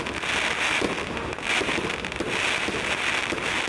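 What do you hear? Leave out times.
Silver Lion to Happy Stars consumer firework burning.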